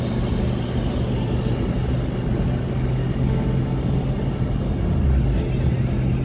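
Car driving, heard from inside the cabin: steady engine and road noise with a constant low drone.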